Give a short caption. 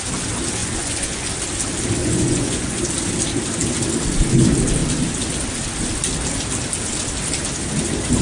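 Heavy rain falling steadily with a dense hiss, while low rumbles of thunder swell and fade several times.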